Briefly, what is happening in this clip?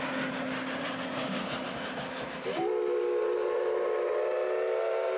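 Vintage passenger coaches rolling past, wheels clacking over the rail joints.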